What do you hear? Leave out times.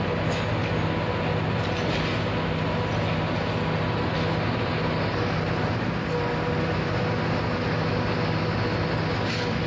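Hitachi Zaxis 350 high-reach demolition excavator's diesel engine and hydraulics running steadily: a low drone with a steady whine over it and a few faint knocks.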